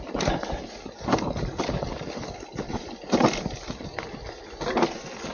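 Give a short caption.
Mountain bike clattering downhill over rough, rocky trail: an irregular run of knocks and rattles, with a few harder jolts along the way.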